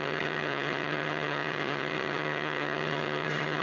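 A shortwave receiver's speaker hissing with band static as the radio is tuned up through the 27 MHz CB channels, with a steady low hum underneath.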